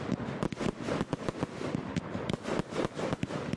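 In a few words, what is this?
fireworks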